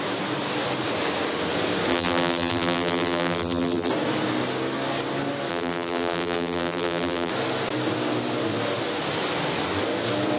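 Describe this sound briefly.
Outboard motor of a wooden longboat running hard through river rapids, its pitch wavering a little, over the steady rush of whitewater against the hull.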